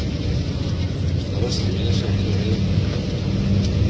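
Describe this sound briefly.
Car engine and road noise heard from inside the cabin while driving.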